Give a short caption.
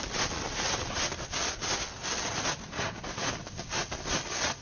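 Small ground firework burning on the ice, a steady spark-spraying hiss broken by many quick, irregular crackles.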